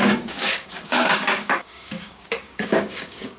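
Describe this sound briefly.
A motorcycle wiring harness and its plastic connectors rustling and clattering against a sheet-aluminum box as they are handled and pushed into place. The clatter comes in dense spells.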